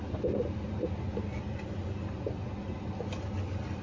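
A spoon scraping egusi paste out of a stainless steel pot and dropping lumps into a large pot of soup. A few soft knocks and scrapes come in the first half, and a sharp click about three seconds in, over a steady low hum.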